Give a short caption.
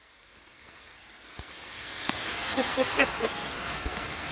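Heavy rain hissing down on a flooded street.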